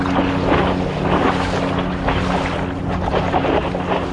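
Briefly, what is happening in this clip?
Water splashing and sloshing against the nose of a stand-up paddleboard as it is paddled, with wind buffeting the microphone.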